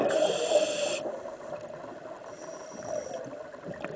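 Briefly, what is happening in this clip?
Scuba regulator breathing underwater.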